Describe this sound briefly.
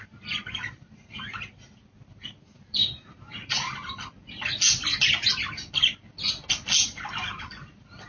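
Budgerigars chirping and chattering in quick high bursts.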